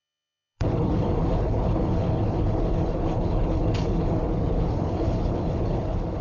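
Steady low rumble of road and engine noise inside a car's cabin at expressway speed, starting abruptly about a second in after dead silence.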